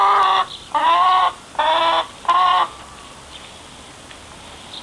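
A hen singing: a long drawn-out call, then three shorter calls about a second apart.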